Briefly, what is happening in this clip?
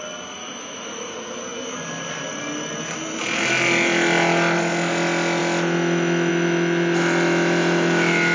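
CNC wood lathe running.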